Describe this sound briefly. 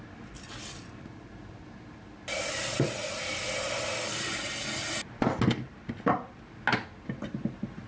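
Brown rice being prepared in a rice-cooker's inner pot.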